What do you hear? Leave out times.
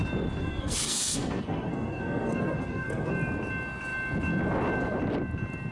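A BNSF diesel locomotive rumbles with a steady high-pitched whine over it, one tone of which slides slowly lower.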